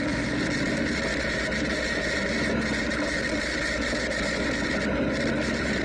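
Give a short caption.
Honda Africa Twin's 998 cc parallel-twin engine running steadily under way, picked up by a camera mounted on the bike, with a constant rush of wind and road noise.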